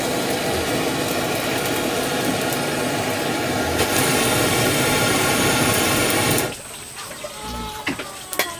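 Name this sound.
running water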